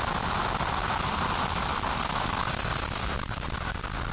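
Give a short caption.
Wind rushing over an action camera's microphone while travelling at road speed: a loud, steady rushing noise with vehicle road noise underneath.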